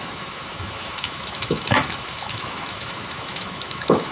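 Small fly-tying tools (hackle pliers and a bobbin holder) being handled at the vise: faint scattered clicks, with a sharper tap about two seconds in and another near the end.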